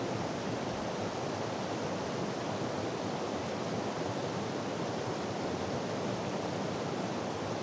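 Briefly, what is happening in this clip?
Shallow stream rapids: water rushing over rocks in a steady, even rush.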